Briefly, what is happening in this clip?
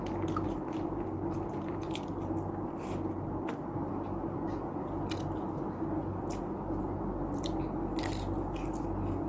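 A person eating with the hands close to the microphone: chewing with scattered small crunches and mouth clicks, over a steady low hum.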